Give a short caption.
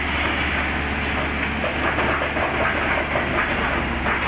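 Kobelco SK50 mini excavator's diesel engine running steadily under load as it crawls up a steel loading ramp, with repeated clanks and knocks from its steel tracks on the ramp.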